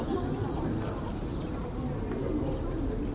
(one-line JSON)
{"date": "2011-11-27 14:43:00", "description": "outside the cathedrale notre dame de rouen on a sunday afternoon, passersby and styrofoam ornaments blowing on a christmas tree", "latitude": "49.44", "longitude": "1.09", "altitude": "23", "timezone": "Europe/Paris"}